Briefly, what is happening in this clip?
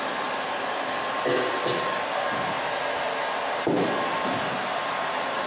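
Handheld hair dryer running steadily with a thin whining tone.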